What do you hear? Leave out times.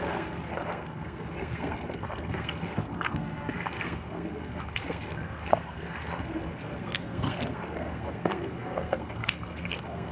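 Close-up mouth sounds of a person eating soft rice and cooked greens by hand: chewing and lip smacks, with many small irregular clicks and a few sharper ones. A steady low hum runs underneath.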